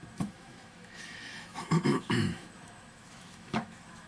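Handling noise from a smartphone being worked on a silicone repair mat: a couple of sharp clicks, and a louder short rough sound about two seconds in.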